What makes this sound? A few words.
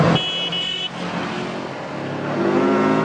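motorcycles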